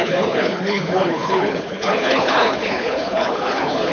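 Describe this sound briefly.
Crowd chatter: many people talking at once at tables in a large hall, a steady hubbub of overlapping conversation with no single voice standing out.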